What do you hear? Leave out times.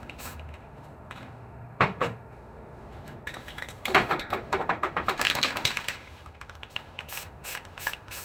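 Aerosol spray paint can hissing in short bursts, four of them.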